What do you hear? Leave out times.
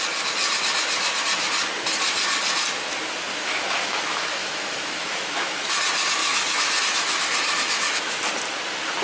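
The steel blade of a freshly quenched homemade hook tool being rubbed by hand with an abrasive, in quick, even back-and-forth scratchy strokes that clean the quench scale off the steel.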